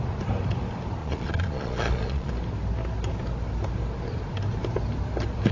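Small plastic clicks and rattles of an electrical connector being worked loose by hand under a car's dashboard, sharper near the end, over a steady low rumble.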